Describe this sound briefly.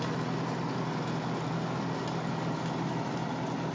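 Farmall Super M tractor's four-cylinder engine running steadily at low speed.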